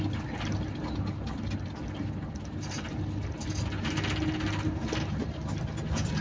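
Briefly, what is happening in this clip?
Steady engine drone and road noise heard from inside a moving vehicle at cruising speed.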